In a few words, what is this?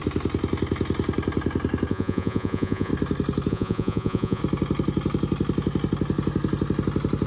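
tractor engine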